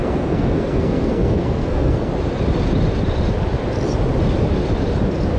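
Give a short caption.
Sea surf breaking on shore rocks with wind buffeting the microphone: a loud, steady roar.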